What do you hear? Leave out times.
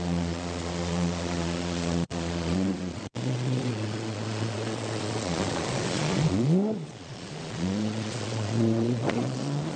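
Outboard jet-drive motor of a PVC jet boat running over the rush of river water.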